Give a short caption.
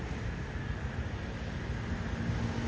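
Heavy street traffic of many motor scooters and motorcycles riding past among cars.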